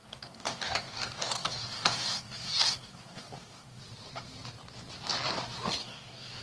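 Fabric bags being handled: rustling with small clicks and knocks as a zippered fabric pouch and a backpack are moved about. The sounds come in a run of short bursts over the first three seconds, and there is a longer rustle a little after five seconds.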